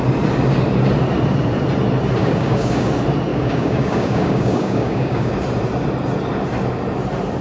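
New York City IRT subway train running through the station at speed: a steady rumble of wheels on rail that slowly fades as the last cars clear.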